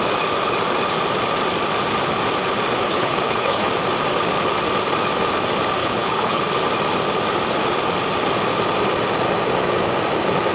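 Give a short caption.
Miyako countertop blender motor running steadily at full speed, chopping whole red chillies into a paste.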